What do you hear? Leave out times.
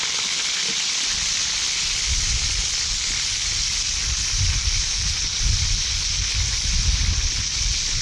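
Small whole octopuses sizzling in hot oil in a wok.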